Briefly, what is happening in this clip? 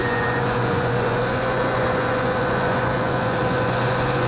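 Electric motor and pusher propeller of a Skywalker 1900 FPV plane whining steadily in flight, heard through the onboard camera over a steady rush of air.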